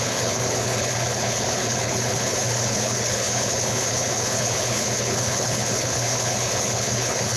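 Steady hum and whoosh of a ventilation fan, even and unchanging, with a light knock at the very start.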